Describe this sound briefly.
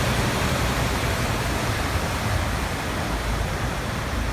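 Steady rushing noise of a heavy downpour and floodwater on a flooded street, with a low rumble underneath, as vehicles wade through the water.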